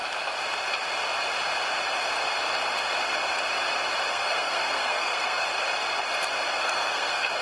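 Steady, even hiss of static-like noise, with two faint ticks late on.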